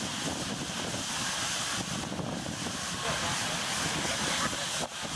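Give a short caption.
Strong, gusty wind ahead of an approaching typhoon, blowing across the microphone as a loud, even rush of noise that keeps swelling and dipping.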